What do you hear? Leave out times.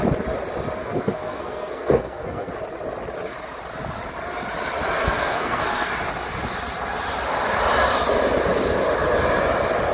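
Twin turbofan jet airliner on its takeoff roll, engines at high thrust.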